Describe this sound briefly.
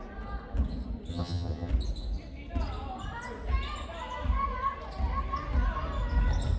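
Basketball game play on a hardwood court in a large echoing hall: the ball bouncing repeatedly, sneakers squeaking on the floor and players' voices calling out.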